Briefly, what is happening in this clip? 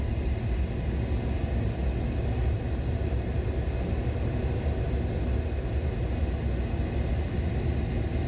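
Lockheed C-5M Super Galaxy's four turbofan engines in flight: a steady, unbroken drone, heaviest in a low rumble.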